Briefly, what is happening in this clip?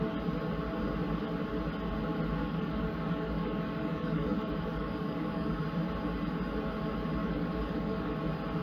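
xTool D1 Pro diode laser engraver running while it engraves wood: the laser module's cooling fan and the gantry's stepper motors give a steady hum with several constant tones and an even hiss.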